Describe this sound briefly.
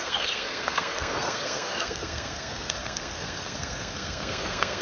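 Steady rain falling on the forest leaves and the river, a constant hiss.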